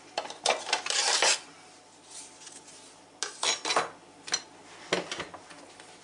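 Metal cookware clattering and clanking as a frying pan is taken out and handled, in several short, sharp rattles.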